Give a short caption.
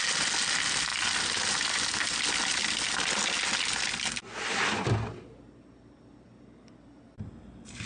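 Granola clusters poured from a box into a paper bowl.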